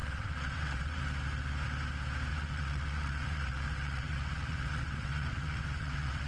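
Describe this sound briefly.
Aeronca light plane's piston engine and propeller in flight, running steadily with an unchanging, loud drone.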